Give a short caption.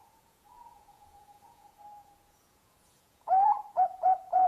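Zebra dove (perkutut) cooing.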